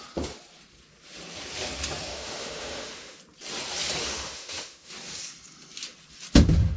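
Broom sweeping wood shavings across a wooden plank floor onto a metal dustpan, in several swishing strokes. A single loud thump comes about 6.5 seconds in.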